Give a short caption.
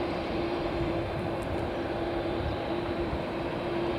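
Boeing 787-8 Dreamliner's jet engines running at low taxi thrust: a steady drone with a steady whine held at one pitch.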